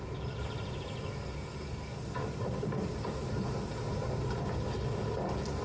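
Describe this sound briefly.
Irregular footsteps and scuffs on the wooden ties of a railroad trestle.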